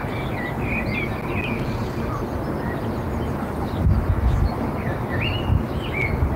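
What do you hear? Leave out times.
Outdoor birds calling: small birds chirping on and off.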